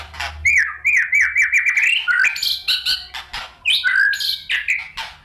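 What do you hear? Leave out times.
White-rumped shama singing loudly.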